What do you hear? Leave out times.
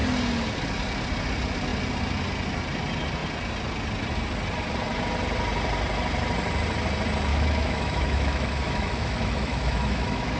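Volkswagen Tiguan Allspace's 1.4 TSI four-cylinder petrol engine idling with a steady low rumble.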